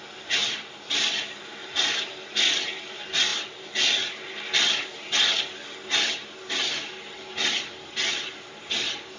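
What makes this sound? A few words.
steam locomotive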